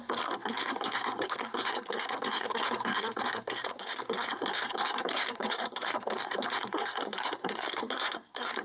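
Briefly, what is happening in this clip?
Hand wrench tightening a nylon locking nut onto a bolt.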